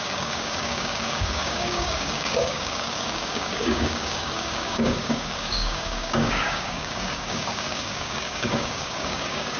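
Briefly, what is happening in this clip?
Tomato sauce sizzling and bubbling in a frying pan: a steady frying hiss.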